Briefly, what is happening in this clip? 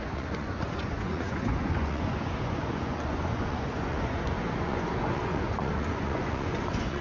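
City road traffic noise, a steady hum of passing vehicles.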